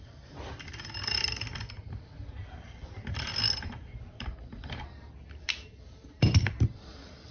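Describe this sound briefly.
Metal parts of a WAP 5100 Turbo pressure-washer pump being handled in a bench vise during disassembly: scattered clicks, clinks and short scrapes.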